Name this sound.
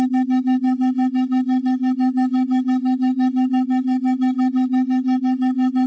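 sine tone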